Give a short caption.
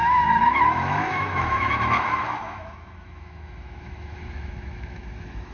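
Dodge Challenger 392's 6.4-litre HEMI V8 revving up and down through a donut, the rear tyres squealing as they spin.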